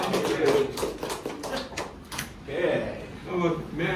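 Scattered applause from a small audience, a run of quick, uneven hand claps that dies away about two and a half seconds in, followed by voices.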